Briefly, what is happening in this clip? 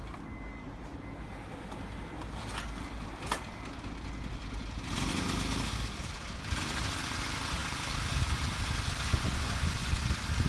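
Honda Komame F200 mini tiller's small 2 hp engine running.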